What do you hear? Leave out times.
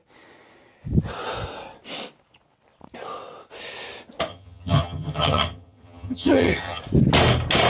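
Hard breathing and grunts of effort during a heavy barbell set.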